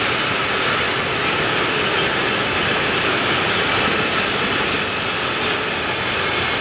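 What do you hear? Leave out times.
A class 159 locomotive and a long train of tank wagons rolling past at speed: steady wheel-on-rail noise from the wagons.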